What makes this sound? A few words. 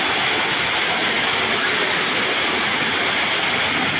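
warehouse ambience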